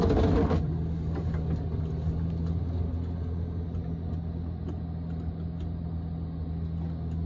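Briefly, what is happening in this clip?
Diesel engine and hydraulics of a John Deere 1270G forestry harvester running steadily, heard from inside the cab.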